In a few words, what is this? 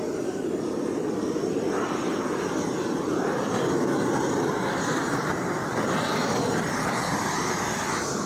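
gas torch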